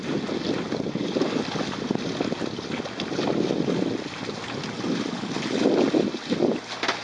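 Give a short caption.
Wind blowing over the microphone and water rushing along the hulls of a sailing catamaran under way.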